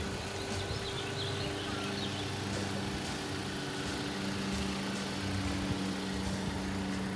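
A car engine idling: a steady low hum. Faint bird chirps about one and a half seconds in, and a single sharp click near the end.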